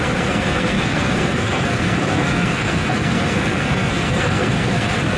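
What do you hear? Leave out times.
Steady rain falling: an even, unbroken hiss with a low rumble underneath.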